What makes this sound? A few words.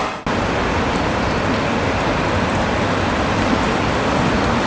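rain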